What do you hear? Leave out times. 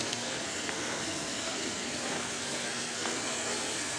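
Steady hiss of outdoor background noise.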